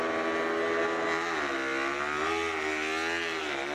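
Repsol Honda MotoGP racing motorcycle's V4 engine running at low revs as the bike pulls away. The pitch holds steady, then wavers down and up a few times in the second half.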